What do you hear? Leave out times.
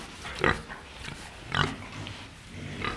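Cattle mooing: about five long, loud moos one after another, each rising and falling in pitch.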